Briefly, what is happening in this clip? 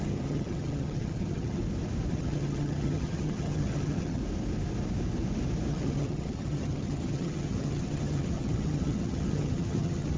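Steady low cabin roar of a Boeing 757 airliner on final approach, heard from inside the passenger cabin, with no distinct events.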